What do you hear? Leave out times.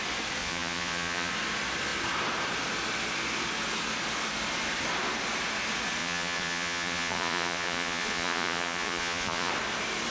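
Soviet freight steam locomotive hissing steam.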